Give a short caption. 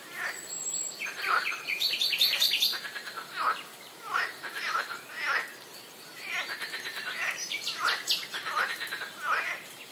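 Swamp wildlife ambience: frogs and birds calling, many short calls coming irregularly.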